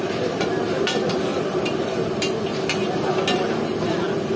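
Slotted metal spatula scraping and clinking on a large flat griddle, a sharp clack every half second or so in the first three and a half seconds, over the steady sizzle of meat frying in oil.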